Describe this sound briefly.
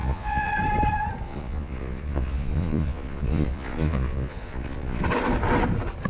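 Wind buffeting the camera microphone while a mountain bike rolls and rattles over a loose gravel and rock trail, with scattered clicks and knocks from the bike.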